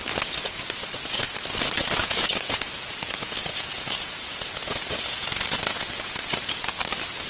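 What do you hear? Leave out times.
Hard plastic model-kit parts clicking, tapping and rattling as they are handled and fitted together, with light rustling. Sharp clicks are scattered throughout.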